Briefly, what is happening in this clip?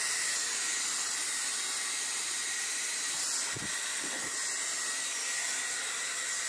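Hair dryer running steadily.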